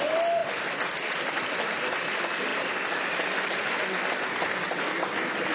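Audience applauding steadily, starting right after a candidate's name is announced.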